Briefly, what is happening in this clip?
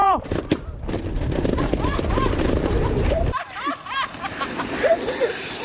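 Wind buffeting the camera microphone and rumble from a mountain bike riding fast over a dirt trail, loud and unsteady.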